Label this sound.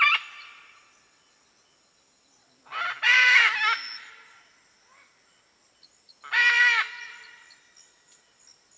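macaw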